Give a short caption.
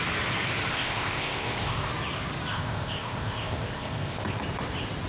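Outdoor ambience.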